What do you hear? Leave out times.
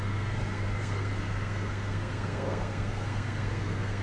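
City street ambience.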